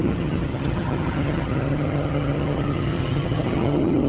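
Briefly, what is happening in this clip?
Off-road enduro motorcycle engines revving hard, their pitch climbing and dropping again and again under the throttle.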